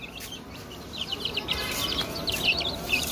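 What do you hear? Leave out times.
Newborn chicks peeping.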